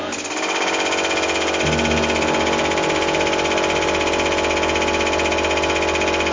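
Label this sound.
hydraulic press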